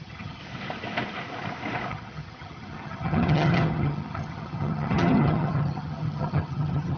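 Thunder rolling in a rainstorm: a low rumble under a steady hiss of rain, with two loud crackling peaks about three and a half and five seconds in.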